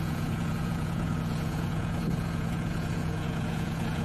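Kubota DC-70 combine harvester's diesel engine running steadily at an idle, with one short knock about two seconds in.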